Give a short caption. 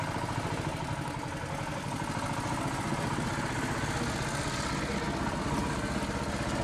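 A small wooden riverboat's engine running steadily as the boat moves along.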